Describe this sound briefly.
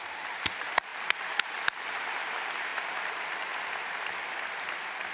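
Large audience applauding.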